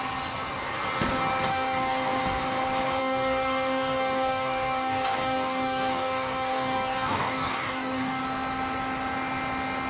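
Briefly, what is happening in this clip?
Handheld electric heat gun running steadily, its fan whining with several held tones while it blows hot air to melt a folded shrink-wrap seam shut.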